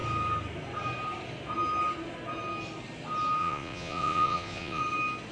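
Vehicle reversing alarm beeping: a single high tone repeating evenly, a little faster than once a second.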